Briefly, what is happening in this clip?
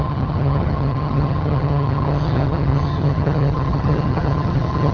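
Washington Metro train running at the platform.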